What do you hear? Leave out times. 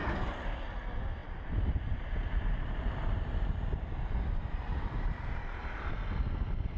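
Car driving along a road.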